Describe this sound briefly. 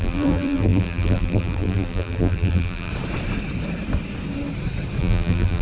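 Mountain bike riding down a rough dirt forest trail: heavy wind on the microphone, and the tyres and bike rattling and knocking over roots and ruts.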